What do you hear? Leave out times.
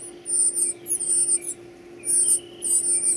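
Northern cardinal nestlings begging for food.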